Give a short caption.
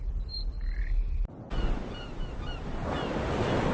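Outdoor nature ambience. A steady low rumble with a few faint, high bird chirps.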